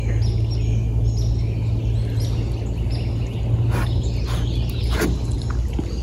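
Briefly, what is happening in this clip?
Birds calling intermittently in short, high chirps, over a steady low hum, with a few sharp clicks.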